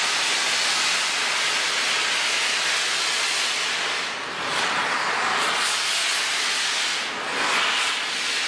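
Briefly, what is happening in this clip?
Steam locomotive hissing steam.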